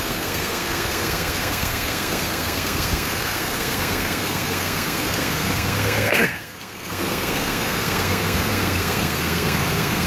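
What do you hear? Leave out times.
Extremely heavy rain pouring down on a street and pavement, a steady dense hiss.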